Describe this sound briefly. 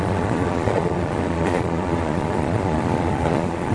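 Meitetsu 1200-series electric limited express running at speed on the line: a steady rumble of wheels on rail with faint steady tones above it. Occasional faint clicks come through at irregular intervals.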